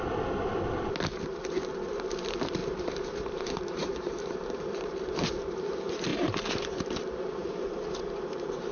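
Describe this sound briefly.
Backpacking canister stove burning with a steady hiss under a pot of water.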